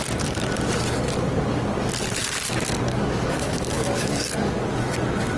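Printed paper wrapper and basket liner crinkling and rustling as a hand handles it and picks through fries. There are a few short crinkles, and the loudest lasts just under a second, about two seconds in.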